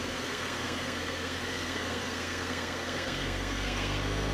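Daewoo Puma 230MB CNC lathe's main spindle running at speed, a steady machine hum. About three seconds in the hum shifts to new low tones and gets louder as the spindle changes to a new speed.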